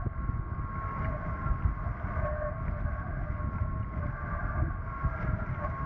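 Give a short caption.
F101 foiling trimaran sailing fast on its hydrofoils: a steady, high whine of several tones from the foils cutting through the water, over heavy wind buffeting on the microphone and the rush of water.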